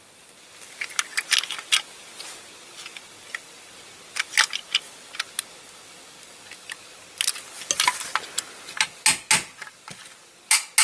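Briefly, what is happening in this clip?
Small hammer tapping metal pins into a diecast toy truck body: clusters of sharp metallic taps.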